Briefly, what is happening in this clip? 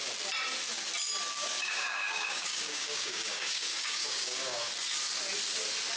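Pineapple wedges sizzling steadily on a hot steel teppanyaki griddle.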